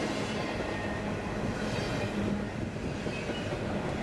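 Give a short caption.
CSX double-stack intermodal freight train's container well cars rolling past at speed: a steady rumble and clatter of steel wheels on rail, with high wheel squeals that come and go.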